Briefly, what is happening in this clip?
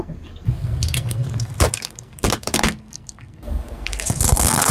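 A car tyre rolls slowly over water balloons and slime toys on wet paving with many sharp crackles and wet squishes.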